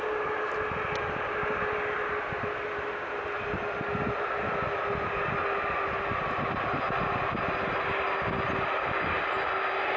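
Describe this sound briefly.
Boeing 747-400F's four jet engines running as the freighter lands and rolls out: a steady jet roar with a low droning tone and fainter high whines, growing louder as it nears.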